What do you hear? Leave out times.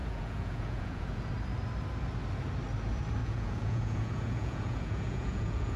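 Steady low drone of a Thames Clipper catamaran river bus running past at cruising speed.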